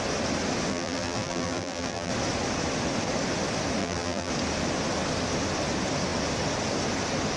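Fast mountain river rushing over boulders and rapids: a steady, even rush of white water.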